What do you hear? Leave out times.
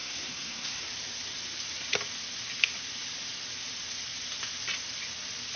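Cubed potatoes deep-frying in a pan of hot oil: a steady sizzle with a few sharp pops from the oil.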